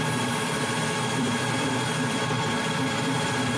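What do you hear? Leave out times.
Metal lathe running steadily at speed, its spindle and gears giving an even whine of several steady tones.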